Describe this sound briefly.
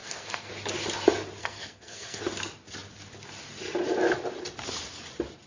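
Crinkling and rustling of paper and plastic packaging being handled, in two long spells with a quieter stretch of small handling sounds between.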